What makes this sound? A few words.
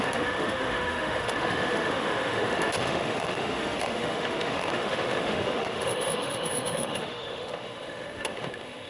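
bicycle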